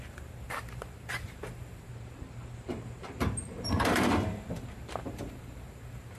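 The hood of a 1956 Chevrolet 3100 pickup being released and swung open: one short, loud metallic clunk and rattle about three and a half seconds in, after a few faint taps.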